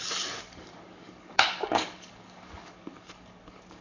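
Close-miked eating sounds: a short noisy mouthful right at the start, then a sharp clack of chopsticks against a dish about one and a half seconds in, with a smaller knock just after.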